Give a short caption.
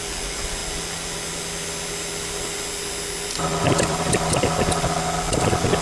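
Genmitsu 4040 Pro CNC router's cheap 500 W spindle running with a steady hum and a slight out-of-balance vibration, which the owner puts down to its cooling fan, as the bit cuts a spiral into a turning American white oak dowel.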